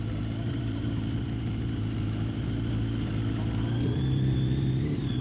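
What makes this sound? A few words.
motorcycle engine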